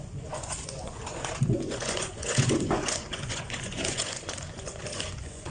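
Plastic packaging crinkling and rustling as it is handled and opened, a run of irregular crackly rustles that is loudest around the middle.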